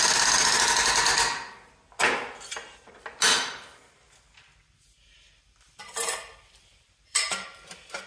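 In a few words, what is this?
air hydraulic pump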